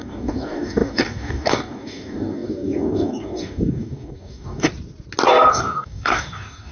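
Sharp knocks of cricket net practice: a red leather cricket ball bouncing on the pitch and striking the bat as a shot is played. The loudest knock comes a little over halfway through, with a brief ringing after it.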